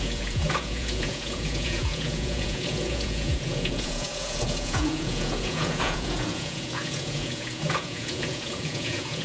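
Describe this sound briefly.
Water running from a kitchen mixer tap into a stainless steel sink as hands are washed under the stream: a steady rush with irregular splashes.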